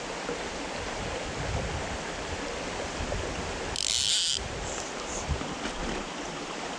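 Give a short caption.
Shallow mountain stream flowing steadily over stones.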